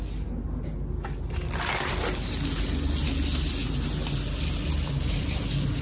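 Plastic packaging and cardboard rustling and crinkling as the parts of a TV wall-mount bracket are handled, with a slightly louder rustle about one and a half seconds in.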